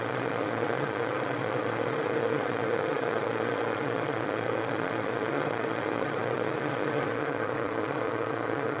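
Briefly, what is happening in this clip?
Metal lathe running steadily, a hum with a few held tones, while its bit takes a 30-thousandths-of-an-inch cut in a hot-rolled steel bar.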